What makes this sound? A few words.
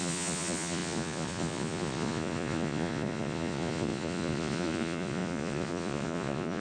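steam train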